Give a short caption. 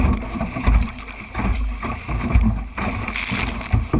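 Water rushing and splashing along the hull of a small sailing dinghy under way, with wind buffeting the microphone in uneven gusts.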